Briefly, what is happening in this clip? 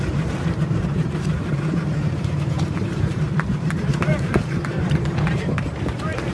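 Steady hum of a boat engine running at idle, with wind on the microphone and indistinct voices at times.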